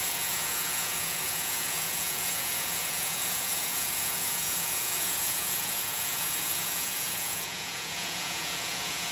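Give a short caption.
Band sawmill running, its steel band blade cutting lengthwise through a coconut palm trunk: a steady, hissing noise.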